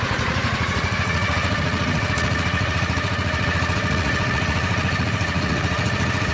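A small fishing boat's engine running steadily with a fast, even putter while the boat moves slowly and the net is paid out over the side.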